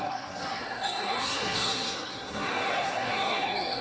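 Players' indoor shoes squeaking on the sports-hall floor during indoor hockey play, several squeals at different pitches over the general noise of the hall.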